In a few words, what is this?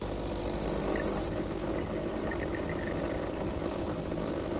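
espresso machine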